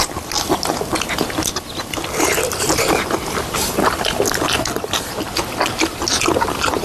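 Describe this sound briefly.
People chewing and biting close to the microphone while eating braised beef short ribs (LA galbi-jjim) and side dishes, with crunching and many short clicks throughout.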